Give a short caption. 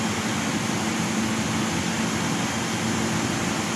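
CNC laser cutting machine running while it cuts: a steady mechanical drone.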